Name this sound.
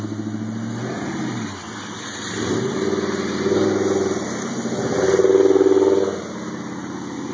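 truck engine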